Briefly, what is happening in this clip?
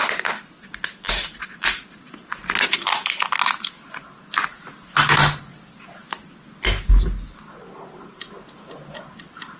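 Small plastic slime containers and packaging handled and opened close to the microphone: scattered clicks, crinkles and snaps, some in quick runs.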